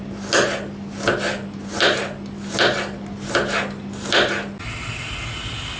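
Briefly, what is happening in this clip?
Kitchen knife chopping onion on a wooden cutting board.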